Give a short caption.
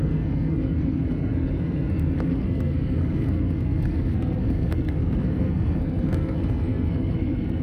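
Airbus A321-200's twin jet engines at takeoff power heard from inside the cabin: a loud, steady roar with a low hum, over the rumble of the wheels on the runway during the takeoff roll and liftoff.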